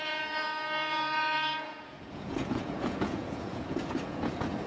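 A train horn sounds one steady note for about two seconds and cuts off. The train then rolls on with the clickety-clack of its wheels over the rail joints.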